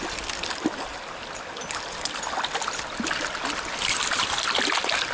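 Shallow river water flowing, with a hooked trout splashing at the surface as it is drawn in to the bank; the splashing is heaviest from about three and a half seconds in.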